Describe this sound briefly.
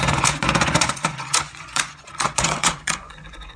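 Two Beyblade Burst spinning tops whirring and clattering in a plastic Beystadium arena, with rapid repeated clicks as they clash and scrape the dish.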